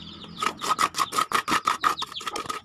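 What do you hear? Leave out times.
Chickens clucking in a quick run of short calls.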